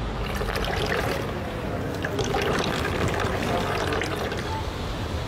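Tap water running and splashing over a head as shampoo lather is rinsed out of hair.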